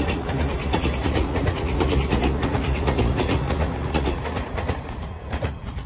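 Six-car JNR-type 115 series electric train passing close by, its wheels clicking rhythmically over the rail joints, fading as it pulls away near the end.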